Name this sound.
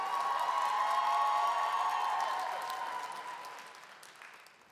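audience applause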